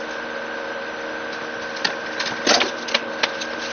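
Light clicks and knocks of a small circuit board and soldering tools being handled on a wooden desk, a few scattered from about halfway in, the loudest a brief clatter just under three seconds in. A faint steady hum runs underneath.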